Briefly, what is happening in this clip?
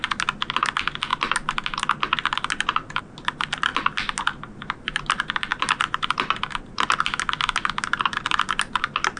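Steady, fast typing on a GSKT-00 custom mechanical keyboard fitted with lubed Fei switches in an aluminium plate, GMK keycaps, and no sound dampening. A dense, even stream of keystrokes.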